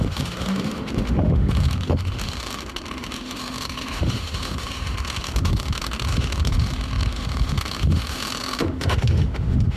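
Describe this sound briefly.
Garbage truck on a cardboard recycling run, heard out in the rain against a steady hiss.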